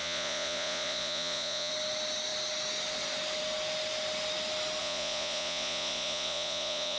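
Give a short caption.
Wall-climbing robot running: a steady whine with a constant held tone over a rushing noise, like a blower.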